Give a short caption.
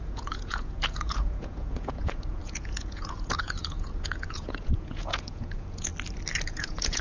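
Gum chewing and wet mouth sounds close-miked at the lips: a steady run of irregular smacks and clicks.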